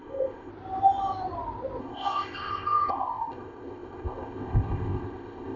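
A cat meowing off-camera: a short faint call, then a rising-and-falling meow, then a longer, louder meow a little after two seconds in that drops in pitch at its end.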